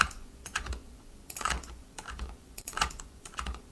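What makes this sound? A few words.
computer mouse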